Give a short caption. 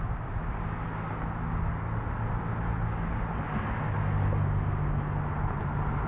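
Steady rushing wind and tyre noise from a moving bicycle, picked up by a handlebar-mounted GoPro Hero10 with no wind cover, over a low hum.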